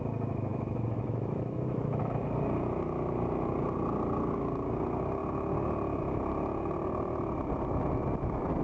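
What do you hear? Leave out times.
Motorcycle engine running steadily at cruising speed with road noise, heard from on board the bike.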